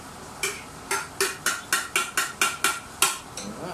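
A metal spoon tapping against a plate about ten times, roughly four taps a second, each tap ringing briefly, as chopped chillies are knocked off the plate into the pan.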